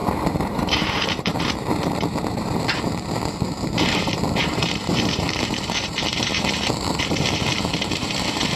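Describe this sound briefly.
Stick-welding arc of an E6013 (Fleetweld 36) electrode running a fillet weld, with a steady, loud crackle.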